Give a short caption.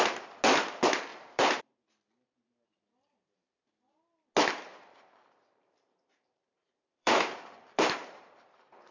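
Semi-automatic pistols firing: strings of single shots, each a sharp crack with a short echoing tail, sometimes from several shooters overlapping.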